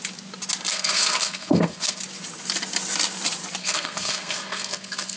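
Scissors cutting open a foil trading-card pack, the wrapper crinkling, then a single thump just before one and a half seconds in and light rustles and ticks as the cards are handled.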